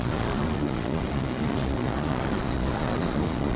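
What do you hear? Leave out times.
LNER Class 800 Azuma train running along the platform: a steady, even rolling noise from its wheels and running gear on the rails.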